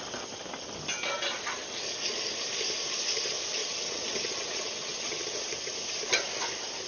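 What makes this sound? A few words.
cooking pot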